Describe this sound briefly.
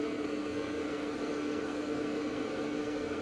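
A steady mechanical hum, two low tones held level over a faint even noise, from running machinery in or around the vehicle.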